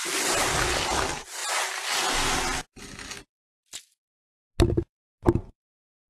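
A big kitchen knife cutting through a watermelon: two long, crisp crunching cuts through the flesh and rind in the first three seconds. Then a few short, separate knocks and plops as pieces of fruit are lifted and dropped.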